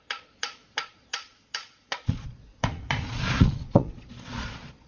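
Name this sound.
hammer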